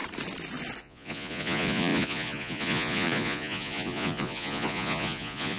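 Clear plastic freezer bags crinkling and rustling as they are handled and pushed onto a freezer's wire shelf, with a brief lull about a second in.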